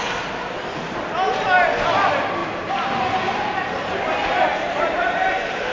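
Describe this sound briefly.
Ice hockey arena sound during play: faint, scattered voices and shouts from the crowd and players over a steady background hum, with a few faint knocks of sticks and puck on the ice.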